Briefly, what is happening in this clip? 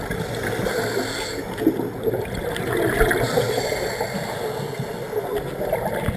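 Scuba diver breathing through a regulator underwater.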